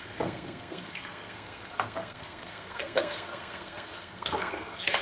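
Wooden spatula stirring and scraping thick masala gravy in a kadai, with a handful of short scrapes and taps over a faint sizzle. This is the sautéing (koshano) of the tomato-cashew paste with a little added water.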